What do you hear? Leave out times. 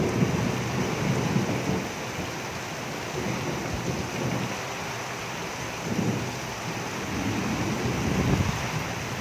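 Heavy downpour hissing steadily on a flooded street and the stall roofing.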